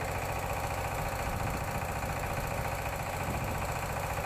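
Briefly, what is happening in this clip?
Small Kirloskar engine-driven high-pressure sprayer pump running steadily at a constant speed, feeding the hose and spray gun.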